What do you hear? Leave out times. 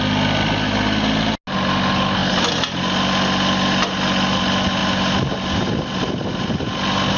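Bobcat CT122 compact tractor's diesel engine running steadily while the backhoe attachment is worked.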